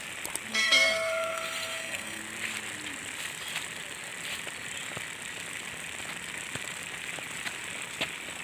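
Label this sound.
toy car motor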